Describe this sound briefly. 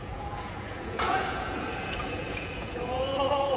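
Badminton rackets striking a shuttlecock during a doubles rally.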